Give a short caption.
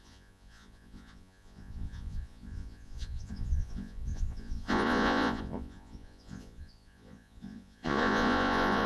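1948 Bedford six-cylinder engine turned over on the starter motor after 15 to 20 years of sitting.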